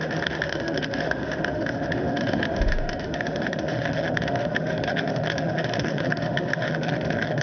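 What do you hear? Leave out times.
Steady mechanical motor hum with several held tones, picked up underwater, broken by a handful of dull low thumps spread through the stretch.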